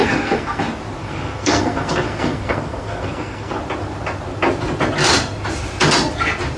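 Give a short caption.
Scattered clicks, knocks and rattles of hands handling an over-the-range microwave oven and its mounting parts while it is being put back into place.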